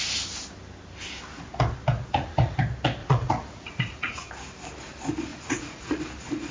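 Wooden rolling pin rolling out dough on a countertop: a quick run of soft knocks and rubbing about one and a half seconds in, then fainter ones, after a brief rustle of hands pressing the dough.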